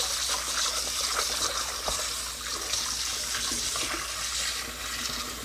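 Kitchen tap running steadily into a stainless steel sink while a plate is rinsed and rubbed by hand under the stream.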